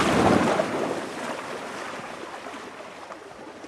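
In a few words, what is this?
rushing noise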